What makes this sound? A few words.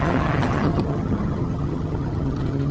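street ambience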